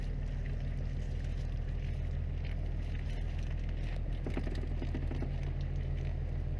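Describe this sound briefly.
A fishing boat's engine runs steadily while the line hauler brings up a wire-mesh fish trap.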